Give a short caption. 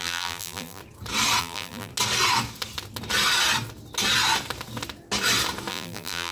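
Wheat grains being roasted on a large metal griddle, stirred and scraped across the hot metal with a metal spatula and a small brush.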